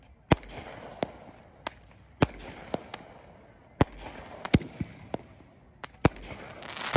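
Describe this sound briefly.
Fireworks and firecrackers going off.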